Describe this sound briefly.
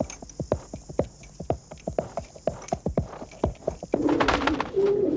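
A pony's hooves clip-clopping in quick, even beats at a trot.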